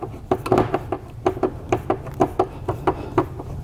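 Hand screwdriver turning a machine screw through a steel mounting bracket into the back of a TV, making a run of sharp clicks, about two or three a second.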